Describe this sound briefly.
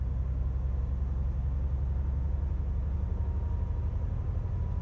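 Semi truck's diesel engine pulling steadily as the truck gathers speed.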